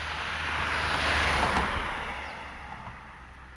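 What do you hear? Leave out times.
A car passing by on a nearby road.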